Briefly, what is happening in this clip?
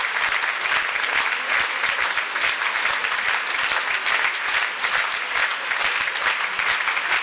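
Theatre audience applauding after a ballet performance: a dense, steady clatter of many hands clapping, with no let-up.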